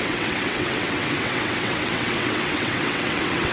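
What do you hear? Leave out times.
Heavy tropical downpour: a steady, dense hiss of rain falling on tile and corrugated sheet roofs and trees.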